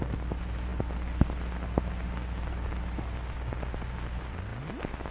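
Surface noise of an old film's optical soundtrack: a low steady hum with scattered crackles and pops, and a short rising tone about four and a half seconds in.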